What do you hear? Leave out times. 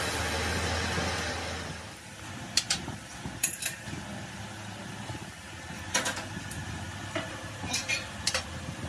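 Metal lathe spinning a truck flywheel as its face is sanded with hand-held abrasive paper: a dense, steady grinding noise.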